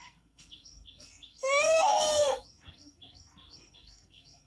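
Fledgling bird giving short high chirps about twice a second, calling for its parent. About a second in, one much louder drawn-out cry lasts about a second.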